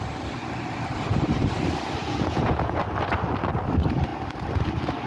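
Wind buffeting and handling noise on a phone microphone, over a low steady rumble.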